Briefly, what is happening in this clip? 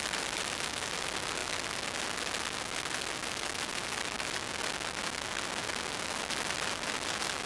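In-car sound of an MK Indy R track car at speed: a steady rush of wind over the microphone with the car's Kawasaki ZX-10R inline-four motorcycle engine running underneath.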